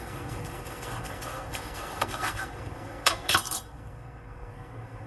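Chef's knife sawing through salt-crusted dried beef on a wooden cutting board, with scraping strokes and then a few sharp clatters of metal on wood about three and a half seconds in.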